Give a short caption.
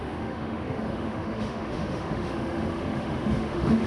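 ČD class 471 CityElefant double-deck electric multiple unit pulling away and passing close by, with a steady motor hum and wheels squealing on the rails.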